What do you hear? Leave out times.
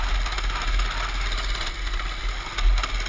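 Baja mini bike's small single-cylinder engine running under way.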